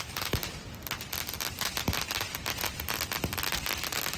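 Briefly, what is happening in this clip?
Multi-shot fireworks cake (a box of tubes) firing: a dense run of crackling pops.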